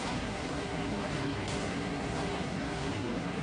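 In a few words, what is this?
martial arts movement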